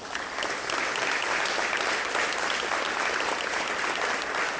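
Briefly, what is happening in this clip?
Audience applauding.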